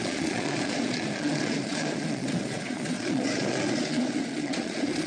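Hard plastic wheels of toddlers' ride-on bikes rolling across hardwood floorboards, a continuous rumble.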